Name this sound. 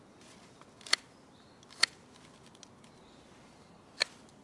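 knife carving wood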